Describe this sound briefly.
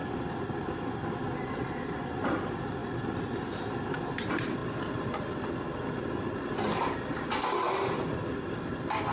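Scattered knocks and light clatter over a steady background hum.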